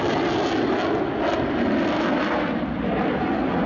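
Loud, steady jet noise from an F-16 fighter's single engine as it flies an aerobatic pass.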